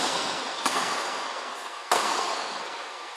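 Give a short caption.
Badminton rackets hitting a shuttlecock in a long doubles rally.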